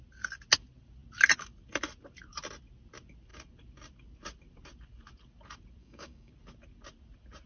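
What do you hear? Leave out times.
Close-up crunchy chewing of raw carrot sticks dipped in ranch dressing: a steady run of small crunches.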